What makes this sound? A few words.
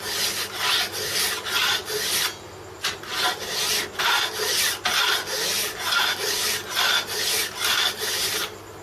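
file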